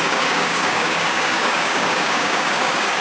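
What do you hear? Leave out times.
An electric continuous fryer line running, giving a steady, even sizzling hiss like rain.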